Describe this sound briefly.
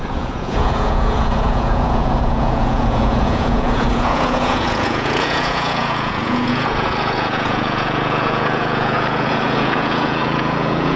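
Small engine of a homemade bunk-bed go-kart running steadily as the kart is driven.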